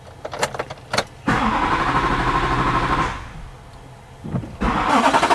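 Two short clicks, then a 2005 GMC Duramax diesel (6.6-litre V8) being cranked by its starter with a rapid, even pulsing for about two seconds, stopping, and cranking again from about four and a half seconds in without the engine catching: the truck's crank-no-start fault, blamed on a leaking fuel filter head drawing air into the fuel system.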